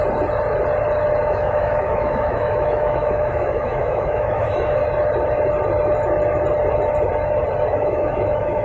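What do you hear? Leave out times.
Long troughed belt conveyor running loaded with returned coke and sinter ore, giving a steady rumble with a constant whine through it.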